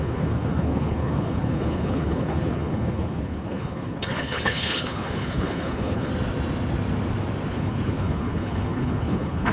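Steady low engine rumble, with a brief harsh higher-pitched sound about four seconds in.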